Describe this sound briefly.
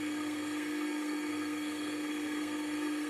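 Record Power WG250 wet stone sharpener's electric motor running with its leather honing wheels turning: a steady, even hum that does not change.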